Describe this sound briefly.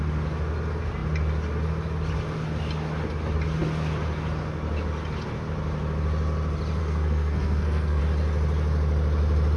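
Diesel engine of a tracked Lance missile transport vehicle running steadily at low revs as it drives slowly, with a few clanks from the steel tracks.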